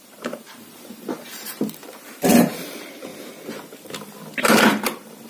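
Handling noise from a woofer amplifier circuit board and hand tools being moved about: scattered light clicks and taps, with two louder bumps about two and a half and four and a half seconds in.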